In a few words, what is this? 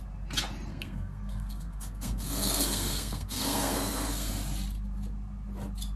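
pencil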